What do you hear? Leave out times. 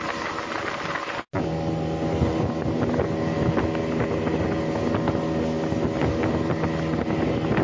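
A 75-horsepower speedboat engine running steadily at cruising speed, mixed with the rush of the wake and wind on the microphone.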